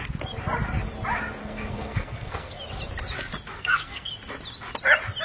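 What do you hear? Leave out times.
Dogs barking in short, sharp calls.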